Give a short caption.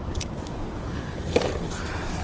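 Wind rumbling on the microphone, with scattered small clicks and rustles of gloved hands handling a fishing rod.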